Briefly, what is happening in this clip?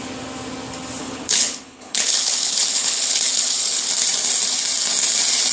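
Stick welder tack-welding a steel hub and washers onto a pulley.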